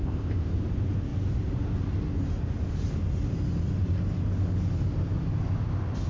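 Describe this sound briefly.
Double-stack container freight train rolling past: a steady, loud rumble of the cars on the rails.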